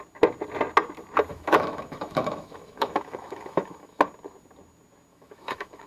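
Plastic condensate pump housing knocking and scraping against the side of a furnace as it is hung on its mounting screws: a run of sharp clicks and knocks, quieter for about a second near the end.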